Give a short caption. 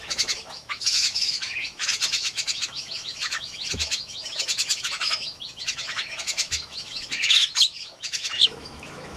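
A flock of Javan mynas calling together in a busy mix of chirps and harsh squawks, with occasional low thumps among them.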